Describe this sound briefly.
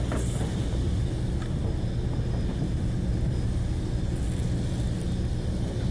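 Steady low drone of a boat's machinery running, an even hum with no change in pitch.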